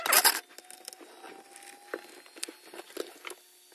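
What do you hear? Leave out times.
Quick small clicks, taps and scrapes of hands handling a 1/8-scale RC buggy's wheels and chassis on a workbench.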